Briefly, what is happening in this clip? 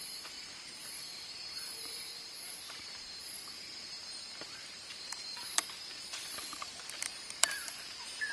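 Steady high-pitched insect chorus, with a few sharp clicks scattered through it.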